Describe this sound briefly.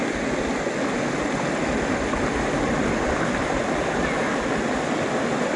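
A shallow, rocky river rushing over rocks and through riffles: a steady, even rush of water.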